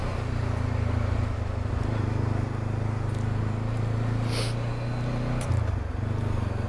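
Honda CB500X's parallel-twin engine running steadily under way. The engine note drops a little about five and a half seconds in.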